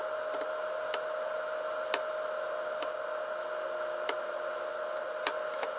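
Wooden chopsticks clicking now and then against a glass bowl and bento boxes while scooping ground-chicken soboro, several light clicks spread out, over a steady background hum.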